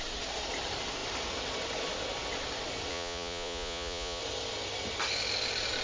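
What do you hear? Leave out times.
A low, steady outdoor rumble.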